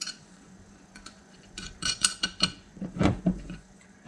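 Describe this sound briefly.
Steel mounting plates, bolts, nuts and washers from an air spring kit clinking and knocking on a workbench as they are handled and set down, with short metallic rings.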